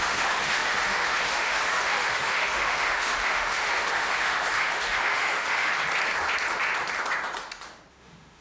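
Theatre audience applauding: dense, steady clapping that dies away about seven and a half seconds in.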